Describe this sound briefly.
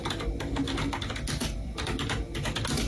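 Typing on a computer keyboard: quick key clicks in irregular bursts with short pauses between them.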